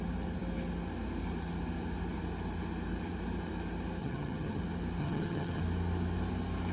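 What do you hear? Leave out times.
Heavy diesel construction machinery running steadily, with the engine drone swelling and easing a few times as it works.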